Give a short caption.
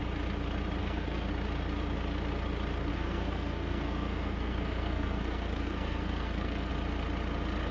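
John Deere 450C crawler dozer's four-cylinder diesel engine running steadily at low idle, below the 1700 rpm at which the transmission pressure should be checked.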